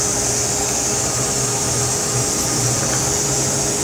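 Steady hiss with a low, even hum from a speaker driven by a switched-on amplifier and PT2399 echo mixer circuit with no input, the microphone not yet switched on. The circuit is known to put out some noise, made worse here by the microphone sitting close to the speaker.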